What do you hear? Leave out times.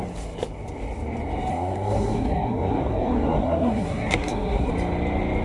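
BMW 228i's turbocharged N20 2.0-litre four-cylinder, running a stage 1 bootmod3 tune, at full-throttle acceleration from a standstill.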